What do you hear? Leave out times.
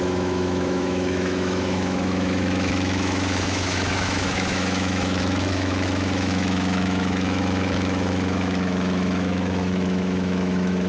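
Boat engine running steadily at speed, its pitch holding almost constant, with water rushing and splashing along the hull.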